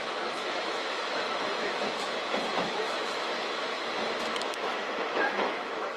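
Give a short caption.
KiHa 40 diesel railcar running along the line, heard from inside the car: a steady rush of running noise with a few sharp rail clicks.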